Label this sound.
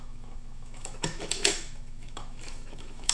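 split rings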